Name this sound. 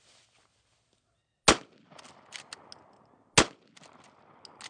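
shotgun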